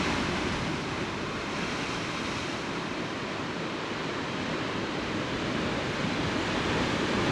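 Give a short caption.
Sea surf washing against a rocky shore: a steady rush of water that slowly swells and eases, with louder surges now and then.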